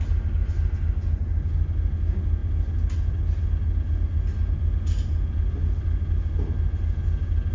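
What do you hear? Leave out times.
Steady low rumble of a ship's engine and machinery heard on the bridge, with a few faint clicks.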